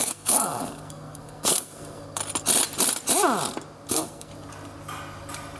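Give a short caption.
Sharp metallic clicks and clinks of a hand-held power ratchet working the connecting-rod cap nuts off the crankshaft of a Hyundai D4CB diesel engine.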